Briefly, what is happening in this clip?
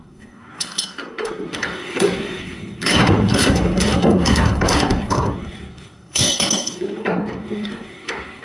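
Ratchet wrench clicking in several long runs as the steel caliper mounting bolts are spun in on the front spindle.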